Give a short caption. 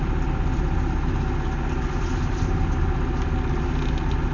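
Engine running steadily on a fishing boat: a continuous low hum.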